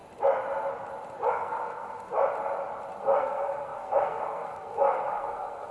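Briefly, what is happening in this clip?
Karelian bear dog bay-barking at a bear: seven loud barks.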